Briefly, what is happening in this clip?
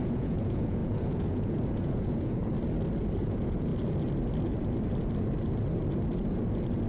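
Jet engines and airflow of a Southwest Boeing 737 heard from inside the cabin while the plane taxis: a loud, steady rumble with a hiss on top that holds level without spooling up.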